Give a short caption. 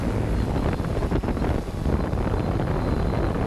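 Onboard sound of a small remote-controlled aircraft in flight: its motor and propeller running steadily under wind noise on the microphone.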